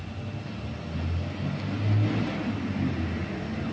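A low rumble that swells to a peak about two seconds in and then eases off.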